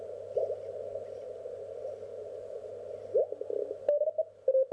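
Elecraft K1 transceiver's receiver audio while tuning the 17-meter amateur band: a hiss of band noise through a narrow CW filter, with signals sweeping quickly in pitch as the dial turns past them. About four seconds in, a Morse code (CW) signal settles in as a keyed tone.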